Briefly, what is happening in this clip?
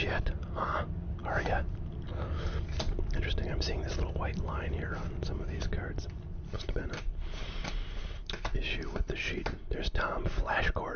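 A man whispering, with the light scrape and tap of cardboard trading cards being slid off a stack in his hands.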